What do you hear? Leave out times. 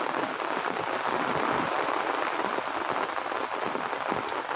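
Heavy rain falling steadily on streets, a dense even hiss.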